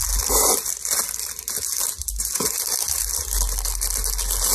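Thin plastic packaging crinkling and rustling in the hands as it is pulled open, in irregular bursts, a little stronger just after the start and near the end.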